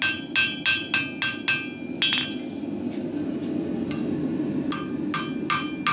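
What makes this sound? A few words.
hammer on anvil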